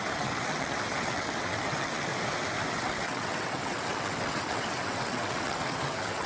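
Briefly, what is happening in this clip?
A small rocky stream running over stones and little cascades: a steady rush of water.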